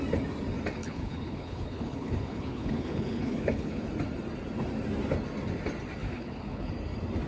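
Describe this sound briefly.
Passenger train coaches rolling past, wheels clattering over the rail joints with occasional squeals.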